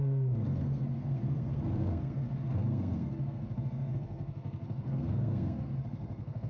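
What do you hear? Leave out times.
Motorcycle engine running while being ridden.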